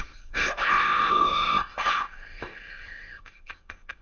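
A woman's shrill squeal, rising at the start and held for about a second, then trailing off into a fainter, thinner squeal.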